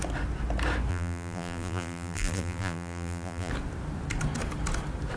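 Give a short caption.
Computer keyboard keystrokes and clicks, sparse and irregular, as values are typed into software parameter fields, over a low steady hum.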